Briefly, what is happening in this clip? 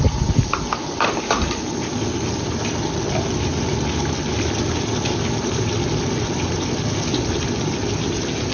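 A pot of pigeon and tomato broth bubbling steadily over the fire.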